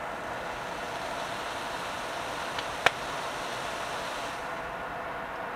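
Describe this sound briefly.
Tofu and vegetable filling cooking in a stainless steel pan, a steady hiss.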